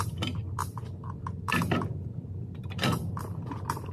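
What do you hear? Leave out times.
Metal parts and hand tools clinking and knocking while a semi truck's front drum brake shoes are handled and fitted on the steering knuckle. The clinks are scattered and irregular.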